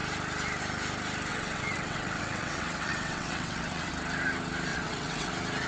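A large flock of gulls calling, short scattered cries over a steady low engine hum.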